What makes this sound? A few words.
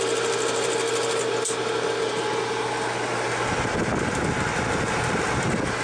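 film projector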